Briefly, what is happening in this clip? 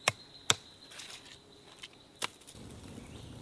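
Knife chopping through an armadillo carcass onto a wooden tree-stump block.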